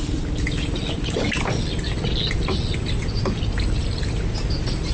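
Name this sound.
insects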